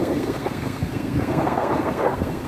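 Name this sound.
dog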